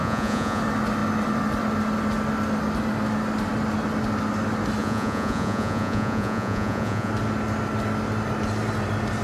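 The Cat 3204 diesel engine of a Caterpillar IT28G wheel loader running steadily as the loader drives, with a steady high whine over the engine note.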